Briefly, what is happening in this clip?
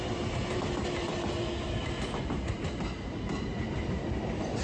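Electric train wheels clattering over rail joints on a steel railway bridge.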